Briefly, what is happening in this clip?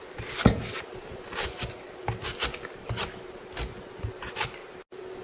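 Paring knife shaving the rough skin off a raw taro root, a run of short, irregular scraping strokes.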